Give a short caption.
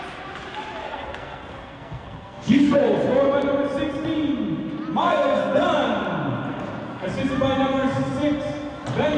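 Ice hockey game sound in an arena.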